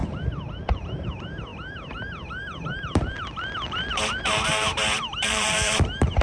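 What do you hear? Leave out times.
Fireworks going off with repeated sharp bangs throughout. Over them a siren sounds.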